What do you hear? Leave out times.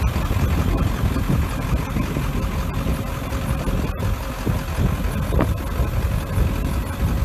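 1996 service truck's engine running steadily while its IMT 6016 hydraulic crane boom is swung and raised.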